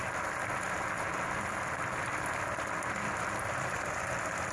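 Chilli-ketchup and water sauce bubbling and sizzling in a pan around simmering fish, a steady hiss.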